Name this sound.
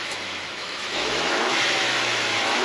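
truck engine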